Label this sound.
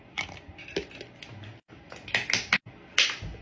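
makeup container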